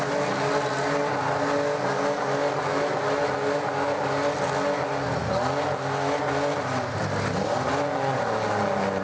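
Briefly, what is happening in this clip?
Several demolition derby car engines running loud and revving up and down, their pitch rising and falling.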